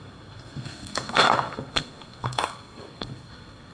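Plastic felt-tip marker being handled and uncapped: a few quiet clicks and a short rustle, the sharpest click about one and a half seconds in, with two more near two and two and a half seconds.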